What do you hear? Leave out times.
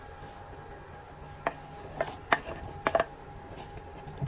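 Wooden spoon knocking and scraping on a wooden cutting board as diced onion and chopped green onion are swept off it into a pan.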